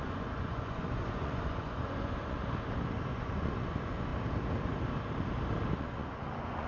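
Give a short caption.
BMW R 1200 GS boxer-twin motorcycle cruising at steady motorway speed, its engine running under wind and tyre noise.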